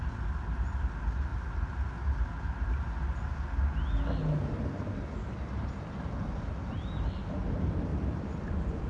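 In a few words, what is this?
ambient rumble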